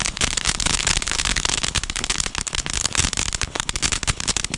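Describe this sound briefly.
Two firework volcano fountains spraying sparks.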